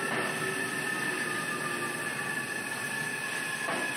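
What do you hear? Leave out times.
A Y000 series electric commuter train braking as it pulls in along a station platform. Its wheels click over rail joints in pairs, the clicks coming further apart as it slows, over a high whine that slowly falls in pitch.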